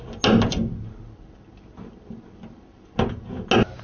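Hand punch pressed through a paper template into ceiling drywall to mark screw holes: a sharp click about half a second in that trails off briefly, then two shorter clicks near the end.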